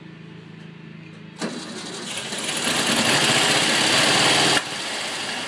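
1964 Volkswagen Beetle's air-cooled flat-four engine running after more than ten years in storage. It is revved hard from about one and a half seconds in, climbs to a held high rev, then drops back sharply near five seconds in and settles lower.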